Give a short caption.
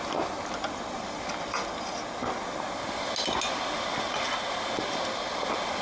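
Sharp metallic clicks and clinks of steel tools against a hot iron bar and a steel bending jig held in a vise, scattered through.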